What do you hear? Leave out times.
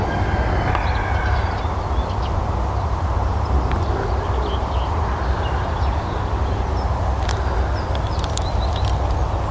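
Open-field outdoor ambience.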